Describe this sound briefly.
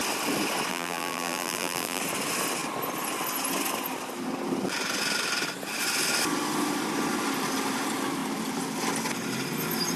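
A heavy dump truck's diesel engine is held at high revs while it tips its load of rock.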